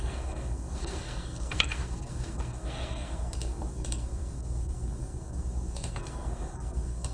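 Scattered clicks from a computer mouse and keyboard, sparse and irregular, over a steady low hum.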